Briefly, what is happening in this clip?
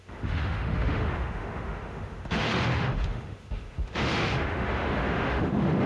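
Battle sound of artillery and tank-gun fire with shell explosions: a string of sudden blasts, each trailing off in a deep rumble.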